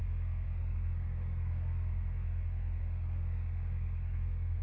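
Narrowboat's engine running steadily under way, a low, even hum.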